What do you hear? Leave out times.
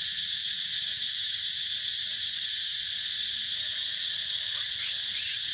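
Insect chorus: a loud, steady, high-pitched buzzing drone that does not change.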